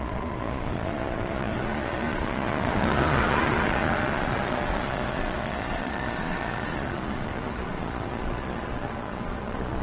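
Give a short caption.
City road traffic: a steady hum of cars.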